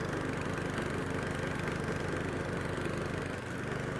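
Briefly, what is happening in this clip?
Powersmart DB8621SH self-propelled lawn mower's 209cc four-stroke overhead-valve engine running steadily while mowing and mulching grass.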